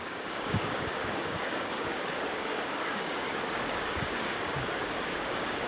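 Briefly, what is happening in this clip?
Steady rush of a flowing river.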